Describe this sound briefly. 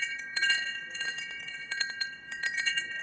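Wind chimes ringing, struck over and over so that several clear high notes overlap.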